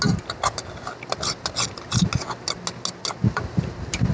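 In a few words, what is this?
handling noise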